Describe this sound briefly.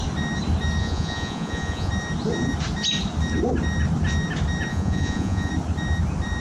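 A car's warning chime beeps rapidly and steadily while the doors stand open.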